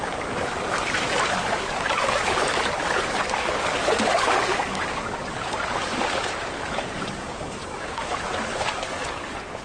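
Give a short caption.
Water splashing and gurgling along a sailboat's hull under way.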